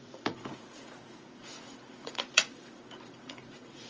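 A few light clicks and taps of painting supplies being handled while paint is picked up, the loudest a sharp click near two and a half seconds in, over a steady low electrical hum.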